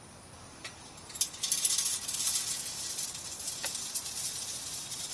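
Hickory wood pellets poured from a cup into a perforated stainless steel pellet tube smoker: a dense, high-pitched rattle of small pellets against the metal, beginning about a second in and loudest right after it starts.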